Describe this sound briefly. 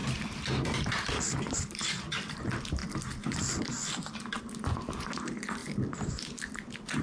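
Maltese dogs chewing and smacking on pieces of sweet potato taken from a hand: a dense run of irregular wet smacks and clicks.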